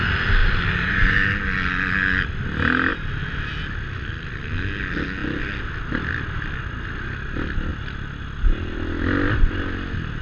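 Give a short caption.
KTM 250F four-stroke single-cylinder dirt bike engine revving up and down as it is ridden hard over rough, rutted ground, heard close up from a camera mounted on the bike.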